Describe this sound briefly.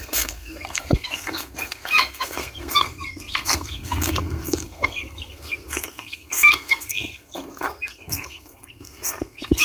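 Young helmeted guinea fowl keets and a chick giving short, scattered chirps and clicks as they forage.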